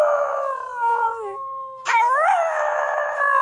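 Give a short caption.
West Highland white terrier howling.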